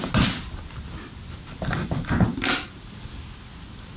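A metal clamp being fitted onto steel square tubing: one sharp click about a third of a second in, then a few lighter clicks and knocks a couple of seconds later.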